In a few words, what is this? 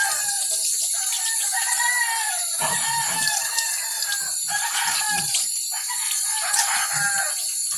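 chicken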